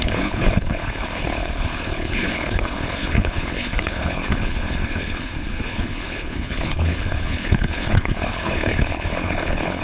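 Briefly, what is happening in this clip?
Off-road dirt bike engine running under way along a rough dirt trail, its engine note steady with small rises and falls of the throttle, and short knocks and rattles scattered throughout.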